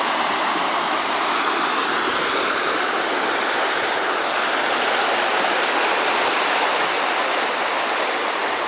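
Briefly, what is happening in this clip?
River water rushing over a low weir.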